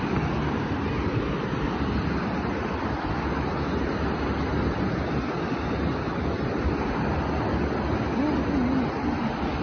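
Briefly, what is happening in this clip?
Ocean surf breaking in a steady wash, with wind buffeting the phone's microphone.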